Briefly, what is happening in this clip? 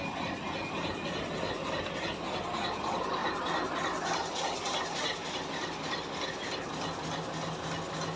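ALCO locomotive diesel engine idling at about 400 rpm, a steady drone.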